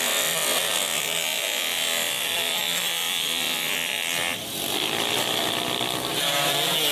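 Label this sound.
motorcycle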